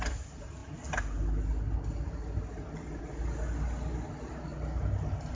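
Car driving at night heard from inside the cabin: a steady low rumble of engine and road noise, with two brief clicks about half a second and a second in.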